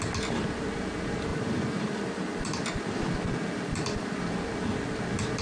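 Computer mouse button clicks: four small groups of short, sharp clicks about a second and a half apart, over a steady low background hum.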